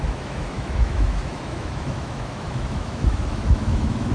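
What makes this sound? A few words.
golf driver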